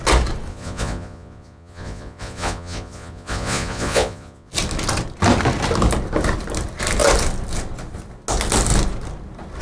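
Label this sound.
plastic wrapper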